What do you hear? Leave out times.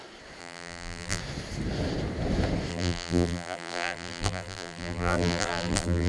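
A volleyball served by hand.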